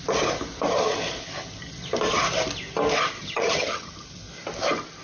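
Wooden spatula stirring and tossing vegetable fried rice in a hot oiled pan: about six irregular scraping strokes, each followed by a short sizzle.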